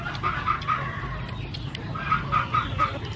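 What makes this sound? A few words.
chicken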